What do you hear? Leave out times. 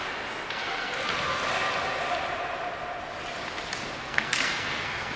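Ice hockey play in a rink: a steady wash of skating and distant voices.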